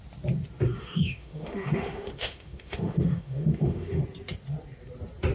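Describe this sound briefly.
Close handling noise of a small wire-wound plastic conduit coil being wrapped in electrical tape: irregular clicks, taps, rubs and scratchy tape sounds from the fingers working it.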